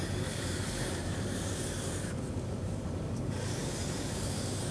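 Felt-tip marker drawn across flip-chart paper in long strokes: a scratchy rubbing, broken by a pause of about a second in the middle.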